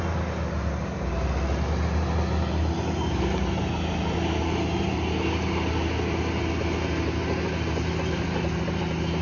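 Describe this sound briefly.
Shantui crawler bulldozer's diesel engine running steadily as the dozer pushes soil.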